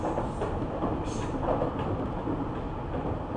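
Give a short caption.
JR East E501 series electric train running, heard from inside a motor car: a steady rumble with wheels clicking and knocking over rail joints.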